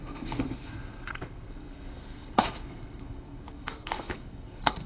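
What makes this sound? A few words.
cardboard box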